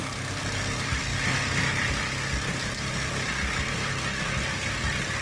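Vermeer towable brush chipper running steadily at working speed, its engine's hum under a dense grinding hiss as branches are drawn through the infeed and chipped.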